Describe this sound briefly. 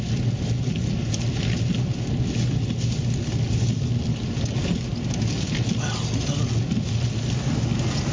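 Car driving on a dirt road: a steady low rumble of engine and tyres, with strong wind buffeting the vehicle.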